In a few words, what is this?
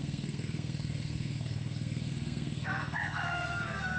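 rooster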